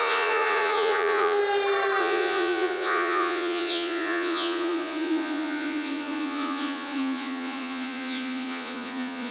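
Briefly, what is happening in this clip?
A siren winding up.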